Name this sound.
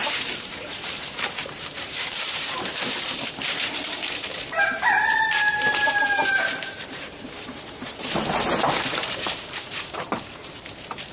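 rooster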